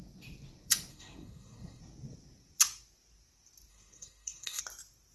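Round plastic slime container being handled in the hands, giving two sharp plastic clicks about two seconds apart and a few faint ticks, over a low background rumble.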